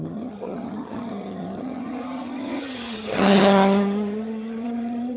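Ford Escort rally car's engine revving hard through a bend, its pitch rising and falling with throttle and gear changes. It is loudest as it passes close by about three and a half seconds in, then keeps pulling on a steady note.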